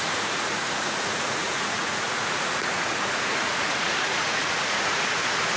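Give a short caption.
Rocky mountain creek rushing over boulders in white-water rapids.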